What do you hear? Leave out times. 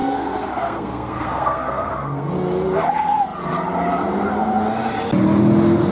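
BMW E36 drift car with a turbocharged Toyota 1JZ inline-six, revving up and down over and over as it slides through corners, with tyres squealing.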